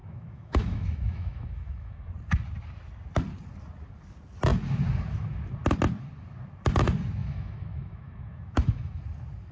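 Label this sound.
fireworks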